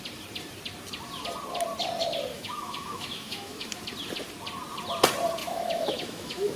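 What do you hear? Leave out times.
Birds calling outdoors.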